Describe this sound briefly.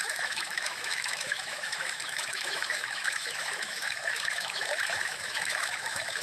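Shallow stream of muddy water flowing along a path: a steady trickling rush with many small splashes.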